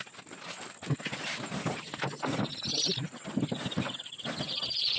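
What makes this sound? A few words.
chicks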